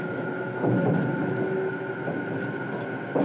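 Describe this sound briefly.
Running sound heard inside a JR Kyushu 817 series electric multiple unit, car KuMoHa 817-23.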